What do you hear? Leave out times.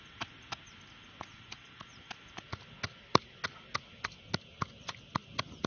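A hand-held stone pounding red chillies in a coconut-shell bowl set on the ground.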